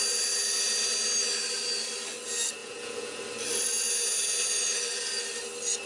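Bandsaw cutting into a wooden block, the blade running with a steady hiss of the cut. The cut eases about two and a half seconds in, picks up again a second later, and the sound cuts off suddenly near the end.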